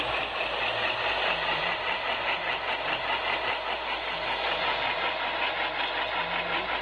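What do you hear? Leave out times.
HO scale model freight train running past close by, its boxcars and covered hoppers rolling on the track with a steady, rapid clatter.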